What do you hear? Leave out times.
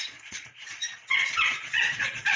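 Pug whining and yapping in repeated short, high-pitched bursts, the frustrated crying of a dog that wants its toy back.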